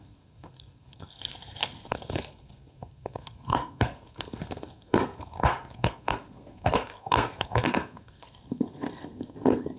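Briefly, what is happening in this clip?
Lumps of white chalk being bitten and chewed with loud crunching.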